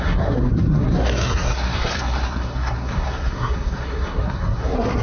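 A hooked trout splashing at the water's surface beside a dock as it is brought in, over a low rumble of wind on the microphone.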